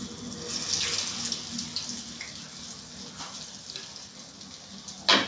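Oil sizzling and bubbling around crumb-coated potato-and-egg balls deep-frying in a pan, strongest in the first second or two and slowly dying down. A single sharp knock about five seconds in.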